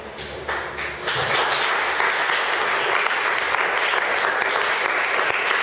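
Congregation applauding: a few scattered claps about half a second in, swelling to steady, full applause by about one and a half seconds in.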